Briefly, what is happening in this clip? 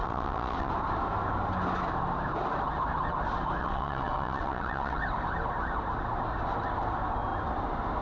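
Steady noise of highway traffic going past.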